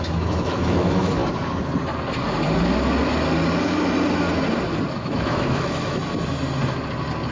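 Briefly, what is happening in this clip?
1994 WhiteGMC WX-64 garbage truck's natural-gas engine running and revving up and down several times as the truck pulls up to a cart and its Amrep rail arm lifts the cart to dump it.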